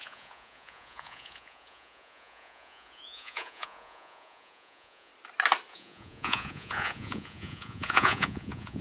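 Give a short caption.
Metal tongs clicking and clinking against a steel pot and hard pen shells as the shells are lifted out of the water and laid on a bamboo tray.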